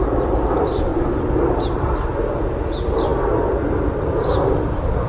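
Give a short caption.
Urban park soundscape.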